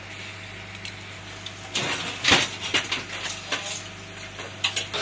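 Steady low hum of a boat's engine, with a few sharp clattering knocks about two to three seconds in and again near the end.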